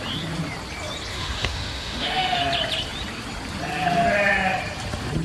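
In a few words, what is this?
sheep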